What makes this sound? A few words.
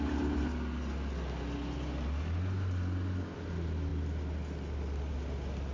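car engine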